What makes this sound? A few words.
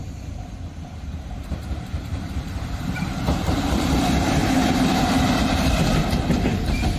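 train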